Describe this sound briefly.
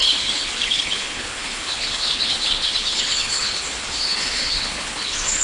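Birds chirping and singing in a steady stream of short, quick calls over a low background hiss.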